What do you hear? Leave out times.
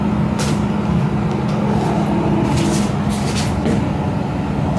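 Handling noise: a few light clicks and knocks.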